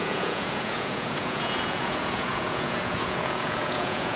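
Steady street traffic noise: the engines and tyres of road vehicles running.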